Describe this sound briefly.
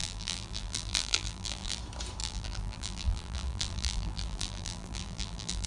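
Loose dirt being scooped and dropped into a small plastic tub: scattered light ticks and patter.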